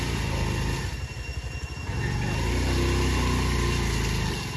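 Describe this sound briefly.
A vehicle engine running under load.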